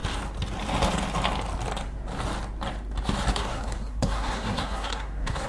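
Hands rummaging through a tray of cardboard jigsaw puzzle pieces: small pieces clattering and shifting against each other in uneven waves, with a few sharper clicks.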